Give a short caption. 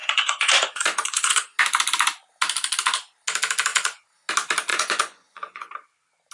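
Fast typing on clicky mechanical keyboards: a Rakk Lam-Ang Pro with Kailh Bronze Speed switches, which click on both press and release, and a Geek GK64 with Gateron Blue switches.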